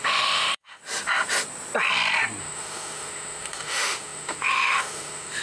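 A man's short, breathy gasps and exhalations, about five in a row, with a brief cut to silence just under half a second in.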